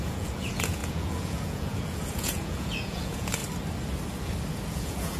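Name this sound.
outdoor ambience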